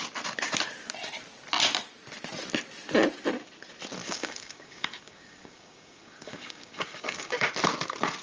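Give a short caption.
Yellow padded paper mailing envelope being torn open by hand: a run of quick rasping tears.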